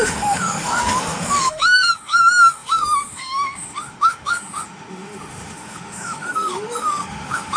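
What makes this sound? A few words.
dog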